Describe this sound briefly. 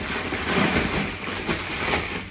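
Plastic wrapping rustling and crinkling as a dish is unwrapped by hand.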